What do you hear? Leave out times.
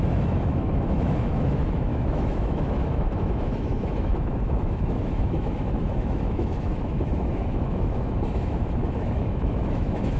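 Express passenger train running at speed, heard from the open coach door: a loud, steady rumble of wheels on rail with a light, irregular clatter of wheels over rail joints. The train is crossing a steel truss bridge.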